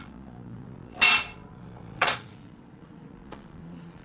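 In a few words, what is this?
metal parts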